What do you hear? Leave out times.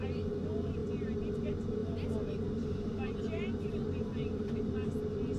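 Saab 340B's General Electric CT7 turboprop engines running steadily on the ground after startup, heard from inside the cabin as a loud, even droning hum.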